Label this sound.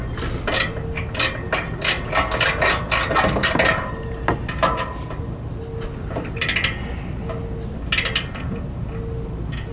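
ratchet wrench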